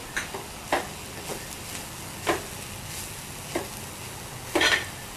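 A spoon stirring banana stem stir-fry in an earthenware clay pot, making irregular short scrapes and taps against the pot about once a second. The loudest is a double scrape about five seconds in, and there is a soft knock near the end.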